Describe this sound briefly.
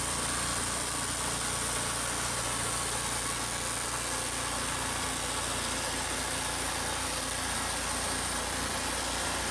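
Engine of a TurboSawmill Warrior swing-blade sawmill running steadily under load as its circular blade cuts along a log, with a high, steady hiss from the blade in the wood.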